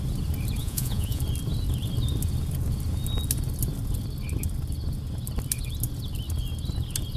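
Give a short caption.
Log campfire crackling and popping over a steady low rush of flames.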